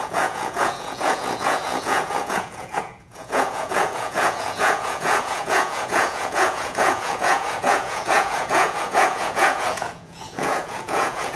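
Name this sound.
hand saw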